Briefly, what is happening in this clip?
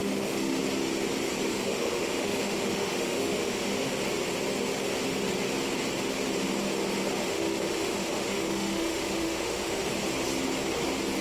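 A steady machine-like hum.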